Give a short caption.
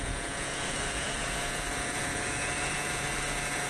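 Radio-controlled trainer model airplane's engine running in flight, heard up close from a camera mounted on the plane. Its low hum holds steady, shifting a little in pitch and level.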